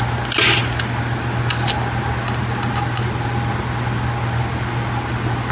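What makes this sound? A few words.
measuring spoons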